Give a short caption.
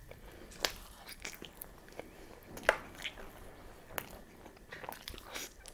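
Close-miked mouth sounds of a man chewing puri soaked in mutton curry: irregular wet clicks and smacks.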